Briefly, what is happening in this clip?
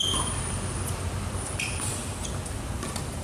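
Tennis rally on a hard court: a ball struck by rackets and bouncing, a series of sharp pops spread irregularly through the rally.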